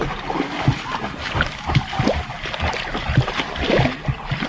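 Feet and a dog stepping through a shallow, rocky creek: irregular small splashes and knocks of stones over the trickle of the running water.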